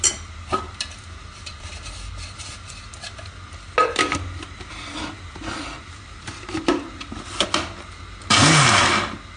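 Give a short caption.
Metal spoon knocking and scraping against a plastic electric chopper bowl as soaked moong dal is dropped in, a scatter of sharp clicks.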